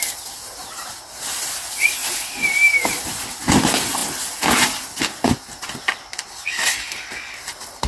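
Several sharp knocks, the loudest about three and a half and four and a half seconds in, with a few faint short chirping calls between them.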